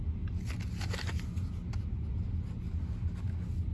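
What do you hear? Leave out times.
Handling noise from a hard plastic crankbait with treble hooks and its plastic package: scattered light clicks and rustles over a steady low hum.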